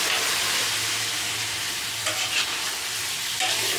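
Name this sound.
wok stir-frying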